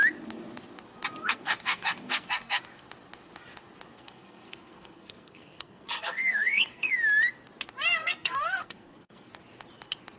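Pet parrot whistling and calling: a rising whistle, then a quick run of about eight sharp chirps, then a cluster of looping whistles and harsher calls around the middle, and a faint short call near the end.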